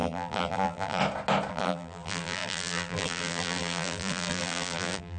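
Cardboard hair-dye box being opened and its paper instruction leaflet pulled out and unfolded. First come a string of sharp clicks and snaps from the box, then a dense papery crinkling for a couple of seconds from about halfway, and this stops shortly before the end.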